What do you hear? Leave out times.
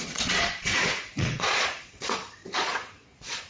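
Two plastic dough scrapers scraping and scooping dry flour and water in a plastic tub, mixing a stiff biga dough.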